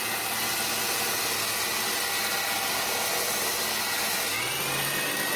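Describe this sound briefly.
Compact 2x42 belt grinder driven by a 1 1/3 HP servo motor, switched on and grinding a motor face plate flat on the belt.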